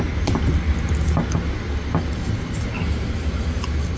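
A few light plastic clicks and taps, most in the first two seconds, as a lightsaber accessory is handled and fitted to a Hasbro Black Series Darth Vader action figure, over a faint low hum.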